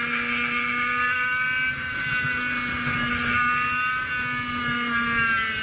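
100cc two-stroke racing kart engine running at high revs with a high, buzzing note. The pitch holds and creeps up, then falls away near the end as the revs drop.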